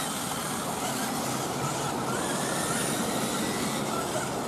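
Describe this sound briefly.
Electric 1/10-scale on-road RC touring cars racing: faint high motor whines that rise and fall as the cars accelerate and brake, over a steady background noise.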